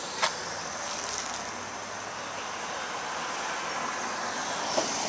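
Street traffic noise: a steady wash of passing vehicles that grows a little louder toward the end, with a sharp click about half a second in and another near the end.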